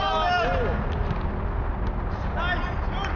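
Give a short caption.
Footballers shouting and calling to one another across an outdoor pitch over a steady low rumble.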